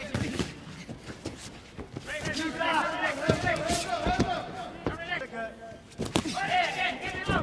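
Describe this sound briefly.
Kickboxing bout.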